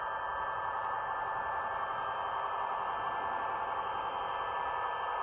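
HO scale model diesel locomotive running along the track close by: a steady rushing whir with a faint hum.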